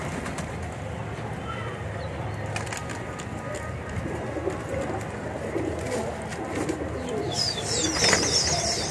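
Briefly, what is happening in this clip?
Flock of domestic pigeons cooing.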